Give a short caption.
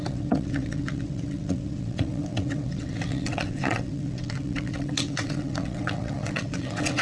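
Soft, irregular clicks and taps of long fingernails on a plastic-backed sheet of dot stickers as stickers are peeled off and pressed onto a notebook cover, in small clusters. A low steady hum underneath.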